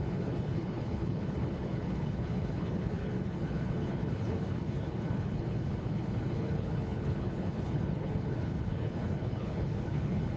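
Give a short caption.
Steady roar of engine and airflow noise inside the cabin of a Boeing 737-800 airliner on descent, deep and even, with a faint steady hum above it.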